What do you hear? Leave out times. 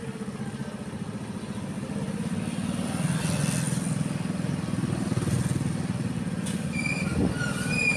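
Steady low drone of riding along a road, heard on a mic that moves with the rider.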